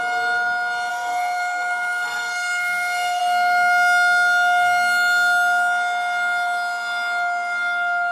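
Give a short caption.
Federal Signal 2001-130 rotating electromechanical siren sounding the steady alert signal: one unchanging tone that swells and fades in loudness as the horn turns toward and away from the listener.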